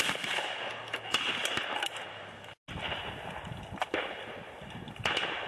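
Shotgun shots at a sporting clays competition: several sharp reports spread unevenly through, over steady background noise.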